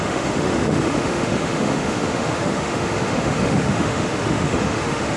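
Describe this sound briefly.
Strong wind buffeting the microphone of a moving vehicle, swelling in gusts, over the steady running of its engine and tyres on fresh asphalt.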